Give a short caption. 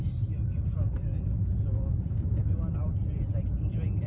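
Steady low road and engine rumble inside the cabin of a moving Hyundai Creta, with a man talking over it.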